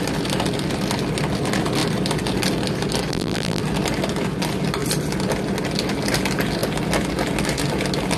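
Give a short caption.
Hand pepper mill grinding black peppercorns: a continuous run of fine, rapid clicks and crunching as the mill is twisted.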